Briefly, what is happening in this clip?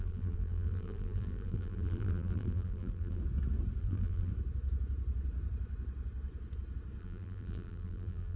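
Stels Guepard 850 ATV engine running steadily while riding off-road, a continuous low rumble with a few sharp knocks.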